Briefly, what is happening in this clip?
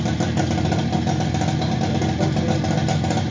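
Custom-built twin-cylinder two-stroke Mobylette moped engine running steadily at idle through its twin exhausts.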